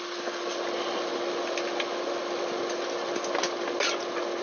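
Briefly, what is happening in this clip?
Chicken adobo simmering in a pan.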